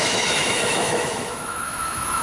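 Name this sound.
passenger train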